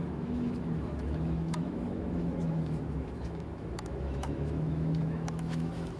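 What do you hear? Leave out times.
Road traffic running past as a steady low rumble, with a few faint clicks scattered through it.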